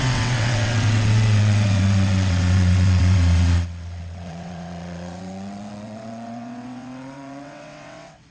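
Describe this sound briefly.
Metro 6R4 Group B rally car's naturally aspirated V6 at full racing pace, revving up and falling back with each gear change and corner.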